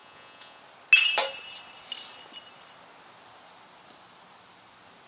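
A metal baseball bat hits a pitched ball once, about half a second in: a sharp ping that rings briefly, followed right after by a smaller knock.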